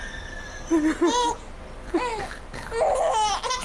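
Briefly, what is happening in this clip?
A baby laughing in several bouts.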